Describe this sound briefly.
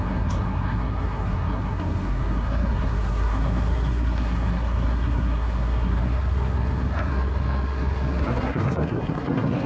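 Heavy diesel earthmoving machines, a bulldozer and a tracked excavator, running with a steady low drone while moving riprap rock.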